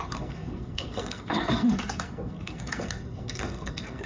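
Crispy deep-fried pork rind (chicharon) being bitten and chewed close to the microphone: a run of sharp crunches, loudest about one and a half seconds in.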